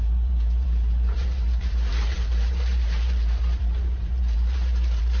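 A steady low hum, with faint rustling and handling noises from a foam model-plane wing being lifted out of its plastic wrapping.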